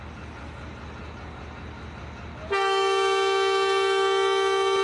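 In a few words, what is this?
train horn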